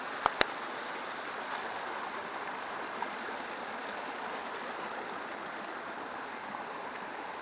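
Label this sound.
waterfall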